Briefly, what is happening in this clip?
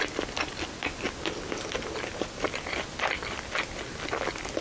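Close-microphone eating sounds of a person biting and chewing a pork-belly-wrapped rice ball (nikumaki onigiri): a steady run of small wet mouth clicks and soft chewing, with a few louder bites.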